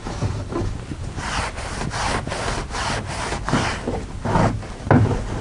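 Cloth wiping the inside of a stainless steel tumble dryer drum: faint, quick repeated rubbing strokes, with a single knock about five seconds in.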